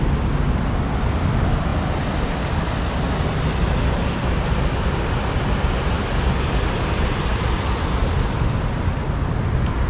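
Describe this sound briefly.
Steady street ambience of passing road traffic.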